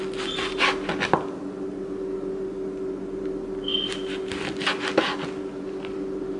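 Chef's knife sawing through a rolled tortilla pinwheel and knocking down onto a plastic cutting board, in two short bursts of cuts about half a second in and again around three and a half to four and a half seconds in. A steady low hum runs underneath.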